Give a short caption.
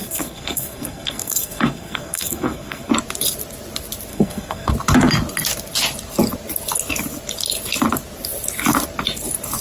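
Close-up biting and chewing of a soft, crumbly block of chalk: a steady run of short crunches and mouth clicks.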